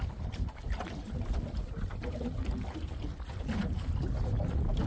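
Wind buffeting the microphone on an open boat: an uneven low rumble, with faint scattered ticks over it.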